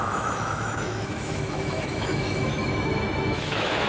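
A train running on the rails: a steady, loud rushing rattle, with a high screech of steel wheels on rail in the first second. The noise surges louder near the end.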